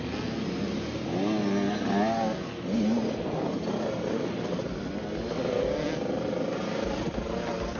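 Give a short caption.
Motocross dirt bike engines revving, rising and falling in pitch as the bikes accelerate and shift.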